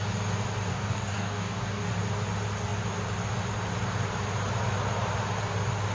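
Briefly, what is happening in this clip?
Neighbourhood road traffic: a steady low hum.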